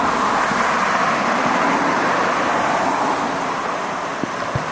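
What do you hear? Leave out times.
Aerial firework shells bursting.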